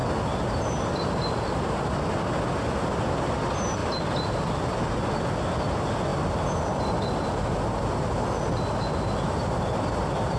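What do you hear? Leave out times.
Steady rush of a fast-flowing, swollen river.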